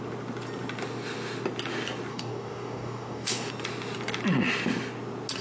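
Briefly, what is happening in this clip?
Light metallic clicks and taps of an angle grinder's pin spanner working the flange nut that holds a circular saw blade.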